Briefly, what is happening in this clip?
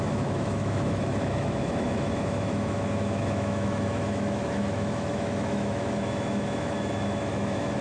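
C42B ultralight aircraft's engine and propeller running steadily through the takeoff roll and climb-out, heard loud from inside the cockpit.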